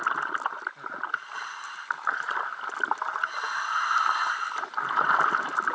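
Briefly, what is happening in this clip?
Lake water sloshing, gurgling and splashing right at the microphone, which sits at the waterline.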